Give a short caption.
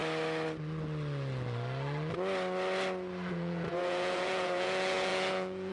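Fiat barchetta's four-cylinder engine, heard from inside the cabin at full pace, with a steady haze of road and wind noise.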